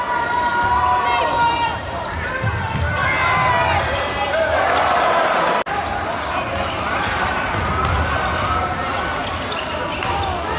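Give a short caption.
Live basketball game on a hardwood court in a large hall: sneakers squeaking in short sharp chirps, the ball bouncing as it is dribbled, and a steady hubbub of crowd voices.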